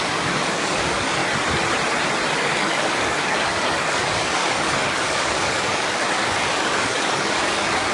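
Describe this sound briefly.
Flash-flood water rushing through a village street in a muddy torrent: a steady, loud rush of water that does not let up.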